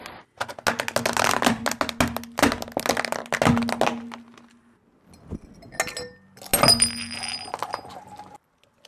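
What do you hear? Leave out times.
Glass soda bottles and a drinking glass cracking and crunching under a slowly rolling car tyre, in several runs of sharp cracks.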